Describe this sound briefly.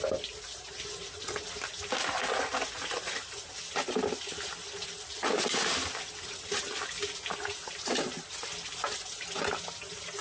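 Running water with a run of short high chirps.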